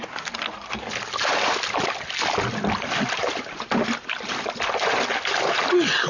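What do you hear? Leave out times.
Irregular splashing and sloshing in shallow muddy water: feet wading, water poured from a bucket, and hands grabbing at fish.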